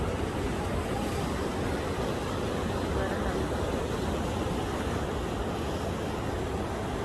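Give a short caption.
Muddy floodwater rushing past in a swollen torrent: a steady, dense rush of water.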